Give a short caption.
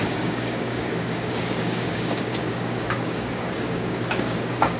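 Steady low hum of room noise with a few faint light clicks and crinkles from a disposable aluminium foil pan as pie crust is pressed into it by a gloved hand.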